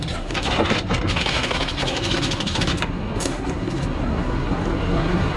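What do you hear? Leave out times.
Heavy rotator tow truck's diesel engine idling steadily.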